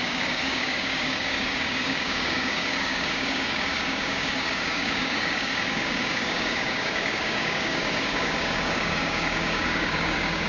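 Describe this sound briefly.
Band sawmill running steadily: a constant mechanical drone with a high, even whine.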